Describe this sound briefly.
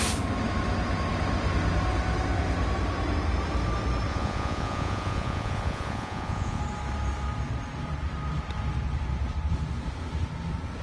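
Class 66 diesel-electric locomotive's two-stroke V12 engine pulling away with a freight train, its note rising steadily under a deep rumble.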